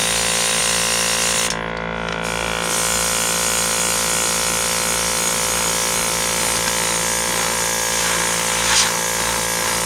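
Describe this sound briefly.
Small airbrush compressor running with a steady hum.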